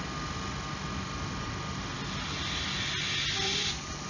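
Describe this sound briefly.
Three-car Siemens Nexas electric suburban train pulling away from the platform, its traction equipment giving a steady whine over a low rumble.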